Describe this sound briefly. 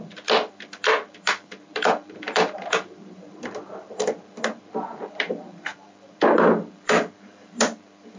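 Small magnetic balls clicking and snapping together as strips of them are pushed into place, with sharp clicks scattered throughout.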